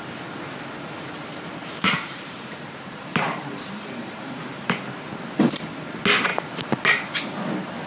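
Scattered sharp clicks and knocks: one about two seconds in, a couple more singly, then a quick cluster of several between about five and a half and seven seconds. They sit over a faint, steady room background.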